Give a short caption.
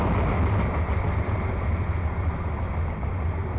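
Freight train of covered hopper cars rolling past close by: a steady, loud rumble of steel wheels on the rails.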